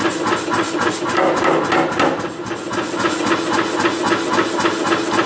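Power hammer running with a steady, fast clatter and hum. About a second in come three heavy blows, the hammer striking a top tool down onto a red-hot steel bar in a tong jig to forge tong jaws.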